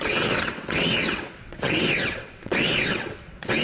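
Small electric food processor run in five short pulses, chopping red onion and green chile. With each pulse the motor whines up in pitch and winds back down.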